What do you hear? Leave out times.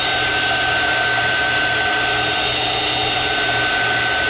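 Heat gun running steadily, its fan blowing with a steady whine while it shrinks heat-shrink tubing over a soldered wire splice.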